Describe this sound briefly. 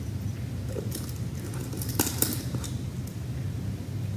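Seasoning being shaken from a plastic spice shaker over a raw chicken in a glass baking dish: a few light, brief rattles and clicks over a steady low room hum.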